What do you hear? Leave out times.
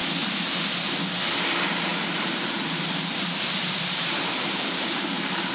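Mirage volcano attraction erupting: a steady, loud rushing noise like pouring water, with a low rumble under it, from the show's water cascades and fire jets.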